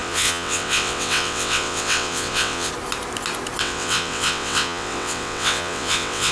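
Metal vegetable peeler stripping the skin off a russet potato in quick strokes, each stroke a short sharp click or scrape, about two to three a second.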